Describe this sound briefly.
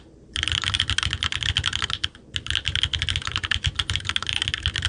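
Fast, continuous typing on a Voice65 65% mechanical keyboard fitted with stock, factory-lubed JWK Queen switches on 60 g springs in an aluminium plate, under GMK keycaps. The key clicks run almost unbroken.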